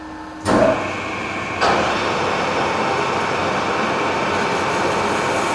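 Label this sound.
lathe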